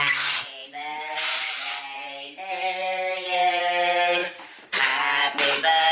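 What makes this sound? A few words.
helium tank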